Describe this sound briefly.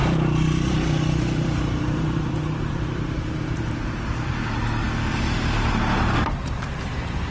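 Road traffic passing close by: vehicles swell and fade over a steady rumble.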